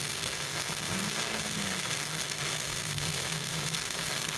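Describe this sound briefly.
MIG welder arc running continuously as a bead is laid on sheet metal.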